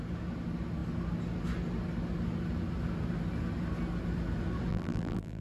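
Front-loading commercial washing machine running, its drum tumbling a load of clothes with a steady motor hum. The sound drops off abruptly near the end.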